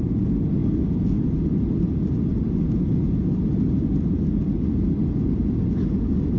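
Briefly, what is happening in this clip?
Steady low rumble of a jet airliner's engines and airflow, heard inside the passenger cabin while the plane descends on approach to land. It stays even throughout, with no changes in pitch or level.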